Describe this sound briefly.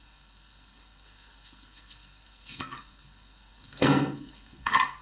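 Gloved hands handling a model ship while fitting small parts: scattered light taps, clicks and rubbing.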